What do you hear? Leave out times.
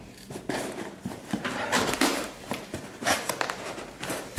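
Cardboard parcel being handled on a kitchen countertop: irregular scraping, sliding and knocks of the box against the counter, with rustling of cardboard.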